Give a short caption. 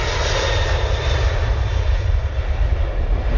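Airbus A300 twin turbofan engines at takeoff power as the airliner runs down the runway and lifts off.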